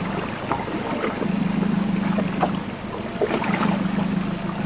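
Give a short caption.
Water lapping against the hull of a small inflatable boat at sea.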